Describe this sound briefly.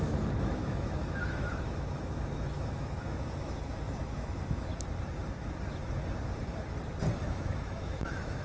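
Steady low rumble of idling vehicle engines.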